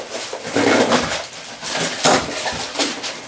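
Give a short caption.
A small cardboard box being opened by hand: scraping and rustling of cardboard as the flaps are worked open, with one sharper crack late on.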